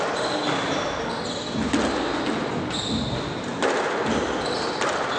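Squash ball being rallied: sharp racket strikes and ball hits on the walls, roughly once a second, echoing in the enclosed court, with short high squeaks of court shoes between them.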